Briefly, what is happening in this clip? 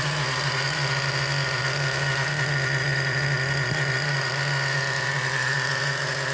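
Traxxas Revo 3.3's two-stroke nitro glow engine idling steadily, freshly rebuilt with a replacement connecting rod; the owner suspects it is running rich.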